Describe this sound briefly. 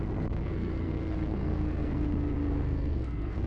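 Ducati Streetfighter motorcycle under way: engine running under heavy wind rush over the microphone.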